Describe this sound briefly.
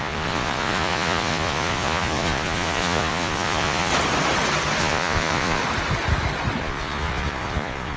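Surf from a rough sea washing in, with wind on the microphone.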